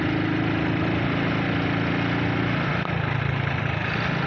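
Motorcycle engine running steadily while riding along; about two-thirds of the way through its note drops a little as the throttle eases.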